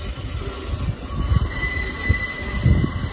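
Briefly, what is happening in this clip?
A train running in a station with its wheels squealing: several high ringing tones over a low rumble.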